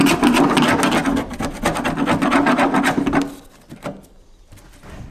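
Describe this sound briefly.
Screwdriver scraping crumbly insulation off a car's sheet-metal wheel-well seam.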